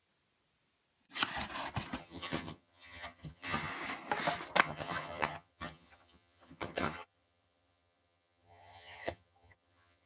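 Cardboard box and packaging being handled: rustling and scraping mixed with clicks and knocks, in several bursts. The longest stretch runs from about one and a half to seven seconds in, and a shorter burst near the end has one sharp knock.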